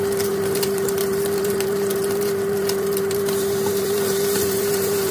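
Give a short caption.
Egg-and-cream-soaked bread slices frying in butter in a nonstick pan: a steady sizzle with small crackles over a steady low hum.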